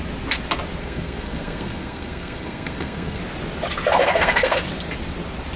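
A short, choppy bird call about four seconds in, preceded by two faint clicks about half a second in.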